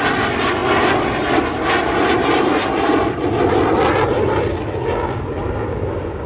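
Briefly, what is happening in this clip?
CF-18 Hornet's twin General Electric F404 turbofans running loud through a flying display.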